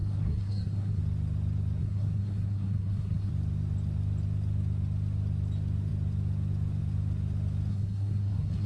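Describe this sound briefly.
Chevrolet Silverado pickup's 5.7-litre V8 running with a steady low rumble.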